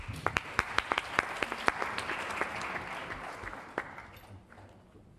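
Audience applauding: a burst of clapping that starts at once, holds for about four seconds and then dies away.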